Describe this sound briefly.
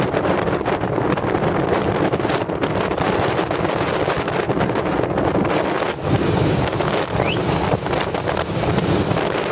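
Wind buffeting the microphone on a boat at sea, over a steady rush of waves and water against the hull.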